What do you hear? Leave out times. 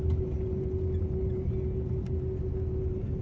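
Cabin noise of an Airbus airliner rolling out on the runway just after touchdown, spoilers up. A loud low rumble of engines and wheels slowly eases as the aircraft slows.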